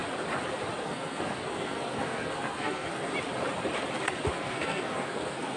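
Steady rushing of river water pouring over a broad rock cascade into a pool. One brief low thump comes a little past the middle.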